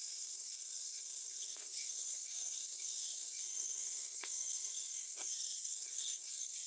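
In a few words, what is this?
angle grinder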